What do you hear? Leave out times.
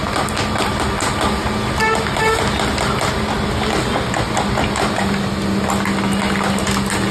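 A steel spoon clicking and tapping against plastic cups and a steel bowl in quick, uneven strokes as falooda toppings are spooned into cup after cup, over a steady low hum.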